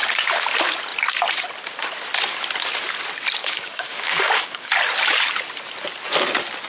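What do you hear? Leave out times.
Shallow canal water sloshing, splashing and trickling in irregular bursts as someone wades and works a fish trap into place.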